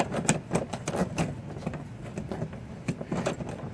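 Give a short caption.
Hand ratchet with a 7 mm socket clicking in quick runs as it backs out a small bumper-cover bolt.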